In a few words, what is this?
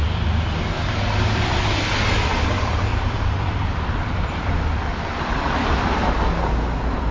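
road traffic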